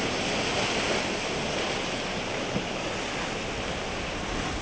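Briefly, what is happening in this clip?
Storm-driven surf washing in and breaking on the shore, with wind rumbling on the microphone.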